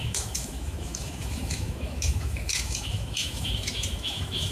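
Thin aluminium soft-drink can being handled and pressed together by hand, giving scattered sharp crinkling clicks. The loudest click comes a little under three seconds in.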